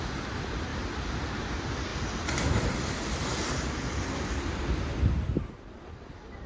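Wind buffeting the microphone over rushing, splashing river water, with a sudden splash of a body hitting the water about two and a half seconds in. The sound drops to a quieter outdoor hush near the end.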